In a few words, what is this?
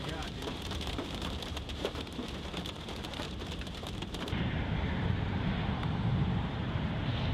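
hail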